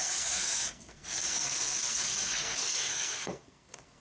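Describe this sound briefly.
Plastic building blocks and marble-run chute pieces being handled and pressed together by hand: scattered short clicks and clacks.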